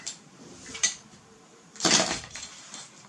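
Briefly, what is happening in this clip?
Small hard objects clattering and knocking as baby monkeys handle their toys: a handful of sharp clacks.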